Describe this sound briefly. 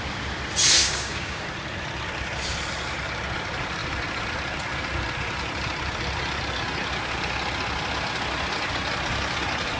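Diesel semi-truck engines running as a line of tractor-trailers pulls away at low speed.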